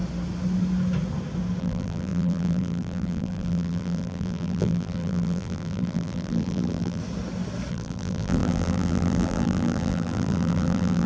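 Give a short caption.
Caterpillar 320D2 GC excavator's diesel engine running steadily under digging load, a constant low hum with its hydraulics working.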